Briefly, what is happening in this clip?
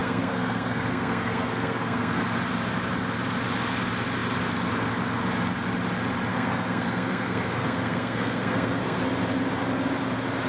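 White 195 Workhorse tractor's diesel engine pulling steadily under load, over the whir of the PTO-driven New Holland FP230 forage harvester chopping alfalfa and blowing it into the wagon. The machine din is unbroken.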